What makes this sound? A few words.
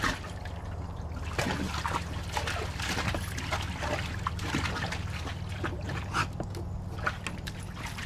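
water splashing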